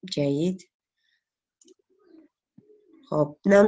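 A voice speaks briefly, then in a pause a few faint clicks of a computer mouse as the page is scrolled, and the voice resumes near the end.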